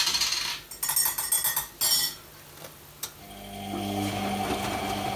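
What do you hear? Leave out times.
AEG Lavamat 50435 front-loading washing machine turning its wet load during the soak.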